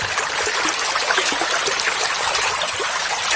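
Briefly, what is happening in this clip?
Shallow stream trickling over rocks, a steady, even rush of water without a break.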